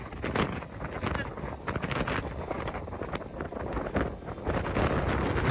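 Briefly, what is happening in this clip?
Wind buffeting the microphone: a loud, gusting rumble that swells and drops throughout.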